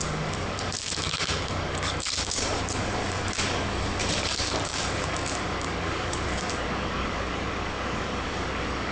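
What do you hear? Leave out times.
Scattered clicks and rustles of hands handling a tape- and foam-wrapped piece on a workbench.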